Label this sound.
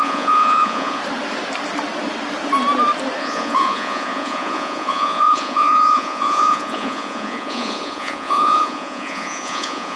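animal call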